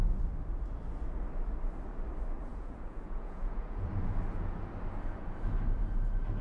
Hafenviertel, Linz, Österreich - unter der autobahnbrücke
unter der autobahnbrücke, linz
Linz, Austria